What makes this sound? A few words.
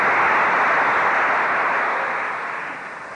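applause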